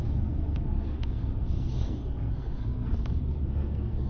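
Motorcycle engine running steadily at low road speed, heard from on the bike itself, with a hiss of road and wind noise.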